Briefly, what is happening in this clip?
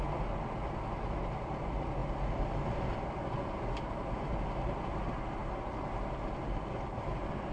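Road and engine noise of a car at about 50 mph, heard inside the cabin: a steady rumble.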